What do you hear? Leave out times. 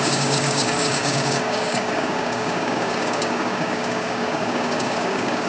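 Original beta Printrbot 3D printer running a print: stepper motors whirring as the extruder head moves over the part, over a steady hum.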